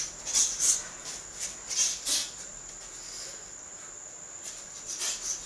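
Quick, sharp hissing exhalations timed with shadowboxing punches. They come in bunches, with a pause of about two seconds in the middle while the boxer holds his guard, over a faint steady high whine.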